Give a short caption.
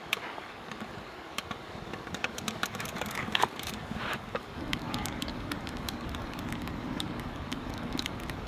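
Wood shavings and split kindling catching fire and crackling, with irregular sharp pops over a soft rush of flame.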